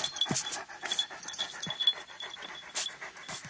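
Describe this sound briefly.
Large Kangal shepherd dog panting with its tongue out, tired from a long walk.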